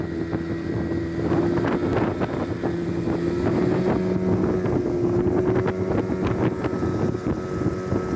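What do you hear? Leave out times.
Motor of a small aluminium boat running steadily under way, holding an even pitch with a few brief dips in engine speed.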